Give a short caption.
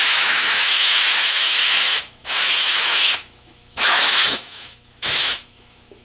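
Airbrush spraying thinned acrylic paint in hissing bursts of air.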